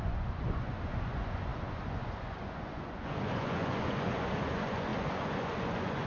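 Creek rapids rushing over rock ledges, a steady noise of white water. A little under three and a half seconds in it turns louder and brighter as the rapids are close at hand.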